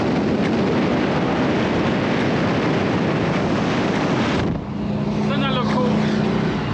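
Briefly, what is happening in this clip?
A 1969 VW bus's air-cooled flat-four running while driving, under a steady rush of wind and road noise through the open window.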